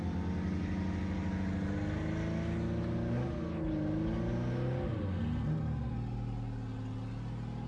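Off-road 4x4's engine revving hard under load while the vehicle churns through deep mud, its pitch swinging up and down in the middle, then running lower and a little quieter near the end.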